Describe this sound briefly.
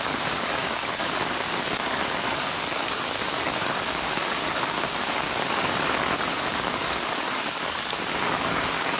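Steady rain falling on an umbrella and on wet pavement.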